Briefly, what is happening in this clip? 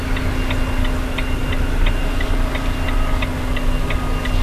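Truck engine running, heard from inside the cab.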